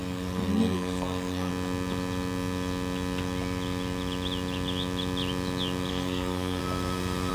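A steady low hum with several evenly spaced overtones, unchanging throughout, with faint quick bird chirps about three and a half to five and a half seconds in.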